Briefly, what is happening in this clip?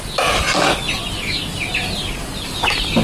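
Chickens clucking in the background with small birds chirping, over occasional light knocks and clatters of a plastic drum lid and its metal hinges being handled.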